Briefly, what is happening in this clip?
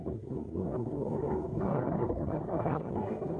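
Wind buffeting an outdoor microphone: a steady, rough rushing noise.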